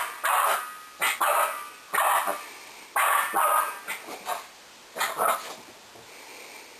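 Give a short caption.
Six-month-old Boston Terrier puppy barking: about ten short barks, some in quick pairs.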